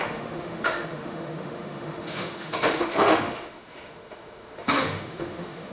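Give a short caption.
Rigid clear plastic pieces clattering and knocking as they are handled and set down at a machine.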